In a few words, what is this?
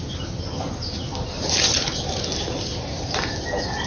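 rustling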